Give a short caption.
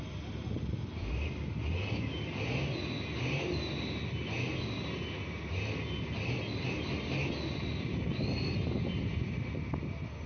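Diesel tanker truck engines running, a steady low rumble with no rise or fall.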